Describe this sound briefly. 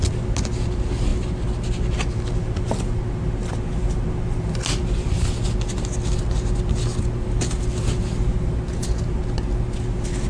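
Basketball trading cards being flipped through and sorted by hand: scattered light slides and taps of card stock.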